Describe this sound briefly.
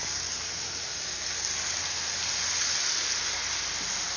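Snake gourd strips in gram-flour batter deep-frying in hot oil in a kadai.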